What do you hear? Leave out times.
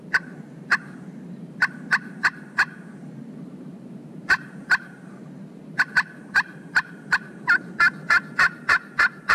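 Wooden turkey box call worked in sharp clucks and cuts imitating a hen: a few single and grouped notes.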